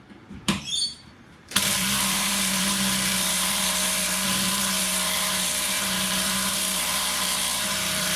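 Makita 40V XGT cordless impact tool hammering continuously as it drives a long bolt into stacked timber. The hammering starts sharply about one and a half seconds in, after a couple of brief clicks, and runs at an even pitch until it cuts off suddenly at the end.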